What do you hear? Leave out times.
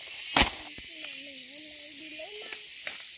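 Rustling and snapping in bamboo undergrowth with many small clicks and three loud sharp knocks, over a steady high insect hiss.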